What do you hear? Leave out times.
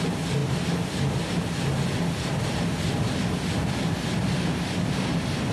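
Multi-blade stone gang saw sawing through a basalt block, its blade frame drawn back and forth under a heavy spray of cooling water. The sound is loud and continuous, with a regular beat from the sawing stroke.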